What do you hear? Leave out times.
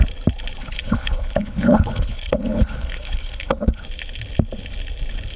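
Underwater sound picked up through a camera housing near scuba divers: bubbling and gurgling from their regulators over a low rumble, with many scattered sharp clicks and knocks.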